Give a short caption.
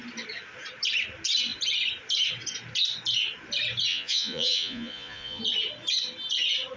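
A flock of budgerigars chattering and squawking.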